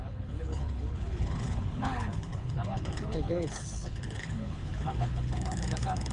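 People's voices in short stretches of talk over a steady low rumble.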